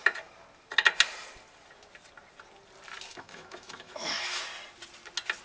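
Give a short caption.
Metal clicks and clinks as a new KYB rear strut's lower bracket is wiggled onto the hub knuckle.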